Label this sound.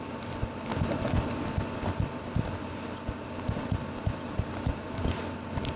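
stylus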